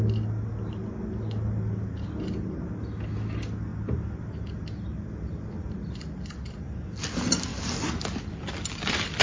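Brass drawer hardware and its screws being taken off a wooden dresser drawer by hand: light metallic clicks and clinks, then a few short scraping sounds over the last few seconds.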